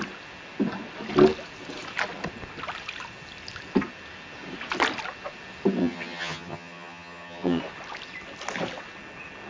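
Rowboat oars dipping into and pulling through calm river water, making short irregular splashes about once a second.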